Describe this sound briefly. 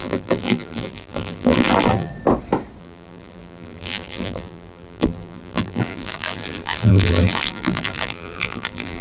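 Plastic and metal clicks and scrapes of a car door lock actuator being levered and snapped back together with screwdrivers.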